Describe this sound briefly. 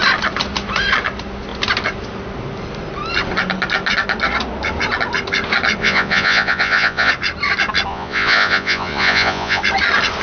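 Aigamo ducks quacking in rapid runs of short calls.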